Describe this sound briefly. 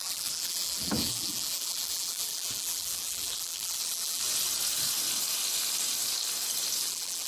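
Oil sizzling steadily in a frying pan as egg and flour batter fries inside tomato rings, with a few light knocks of a spoon against the pan and bowl.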